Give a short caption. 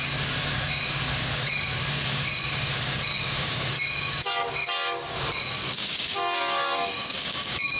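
Metra commuter train approaching and passing close by.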